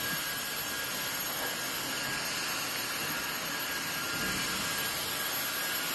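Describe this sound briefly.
Vacuum cleaner running steadily.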